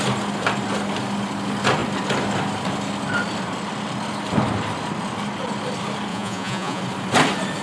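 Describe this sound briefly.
Automated side-loader garbage truck stopped at the curb, its diesel engine running steadily while the hydraulic arm tips a wheeled trash cart, with several sharp clanks and bangs as the cart is shaken out and set down.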